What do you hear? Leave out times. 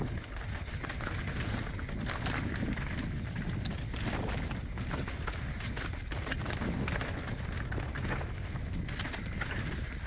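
Wind buffeting a helmet-mounted camera's microphone during a fast mountain-bike descent, with the tyres running over dirt and rock and the bike rattling in frequent short knocks over rough, rocky ground.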